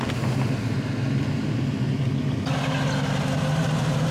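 Classic car engines running at low speed as cars roll past, a steady low rumble that switches abruptly to a different, steadier engine note a little over halfway through.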